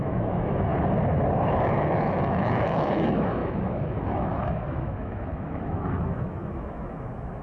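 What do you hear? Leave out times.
F-16AM Fighting Falcon's Pratt & Whitney F100 turbofan jet noise during a display pass.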